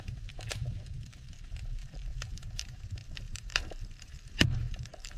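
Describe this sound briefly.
Underwater reef ambience.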